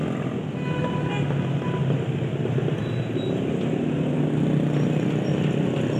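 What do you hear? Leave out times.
Steady street traffic noise, the drone of passing motor vehicles, with a few brief high tones.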